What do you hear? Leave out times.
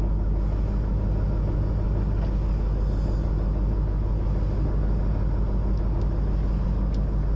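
Fishing boat's engine running steadily, a low even hum over a rush of wind and water.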